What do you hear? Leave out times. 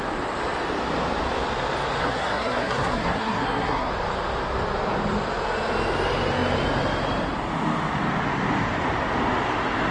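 Road traffic at a city junction.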